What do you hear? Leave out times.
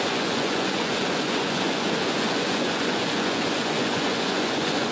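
River water rushing over rocks in whitewater rapids, a loud, steady rush.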